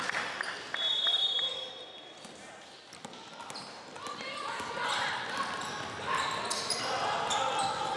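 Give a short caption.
Basketball game in a gymnasium: the ball bouncing on the hardwood floor, with indistinct shouts and chatter from players and spectators echoing through the hall.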